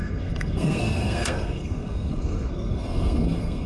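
Handling noise while a crappie is unhooked in an aluminium boat: a few light clicks and knocks, the sharpest about one and a half seconds in, over a steady low rumble of wind on the microphone.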